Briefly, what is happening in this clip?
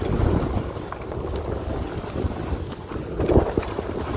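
Wind buffeting the microphone at skiing speed, mixed with the hiss and scrape of skis on snow, swelling and easing with the turns.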